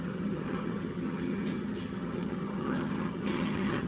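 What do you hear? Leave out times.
Steady low machine hum with two constant tones, joined by a few faint short noises.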